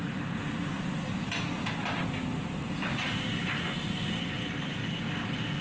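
JCB 3DX backhoe loader's diesel engine running steadily under load while the backhoe bucket works loose soil. A few sharp metallic clanks from the bucket and arm come about one and a half to three and a half seconds in, and once more near the end.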